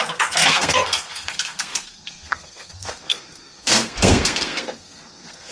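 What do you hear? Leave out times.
Handling noises from work on a sheet-metal furnace cabinet: irregular clicks, knocks and scrapes as small parts and fittings are moved and set against the metal.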